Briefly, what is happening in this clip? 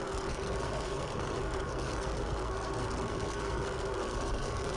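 Loud, steady noise inside a car driving through a thunderstorm: rain hitting the windshield, mixed with engine and road noise.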